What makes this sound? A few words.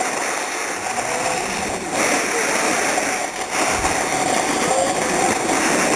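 skiing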